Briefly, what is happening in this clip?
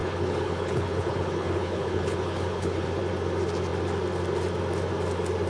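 Milwaukee angle grinder with a knotted wire cup brush spinning against a fresh weld on a steel pintle hitch.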